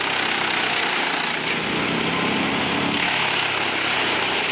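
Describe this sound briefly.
Large truck-mounted wood chipper running loud and steady while chipping brush fed in by a grapple crane.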